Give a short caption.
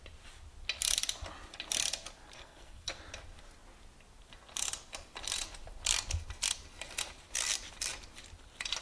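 Hand ratchet clicking as a nut on the cylinder head is run down in short back-and-forth strokes.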